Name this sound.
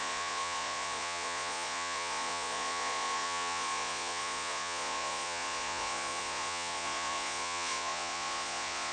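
hair dryer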